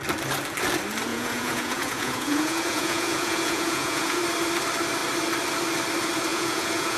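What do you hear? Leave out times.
Standard Vitamix variable-speed blender blending a shake with ice cubes and spinach.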